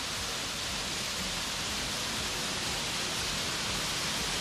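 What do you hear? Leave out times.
Waterfall.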